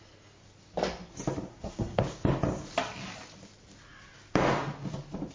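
A spatula scraping and slapping thick, sticky rye sourdough dough against the sides of a stainless steel mixing bowl. Irregular strokes come in a quick run from about a second in, then two louder strokes near the end.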